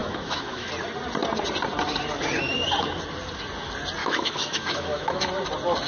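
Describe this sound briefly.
A frontón ball smacking off the concrete front wall and floor and being struck by the players during a rally.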